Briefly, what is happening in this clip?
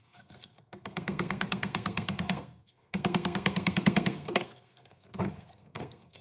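Metal scraper working over a Zetor 3011 tractor's cast-iron diesel cylinder head, scraping off old dirt and deposits with many short strokes and knocks.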